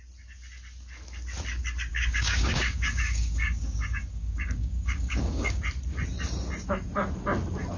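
Domestic ducks quacking faintly in a coop, with rustling and a couple of soft knocks as the phone is handled against clothing.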